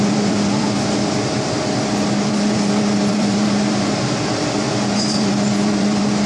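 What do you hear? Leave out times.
MTR M-Train electric multiple unit running.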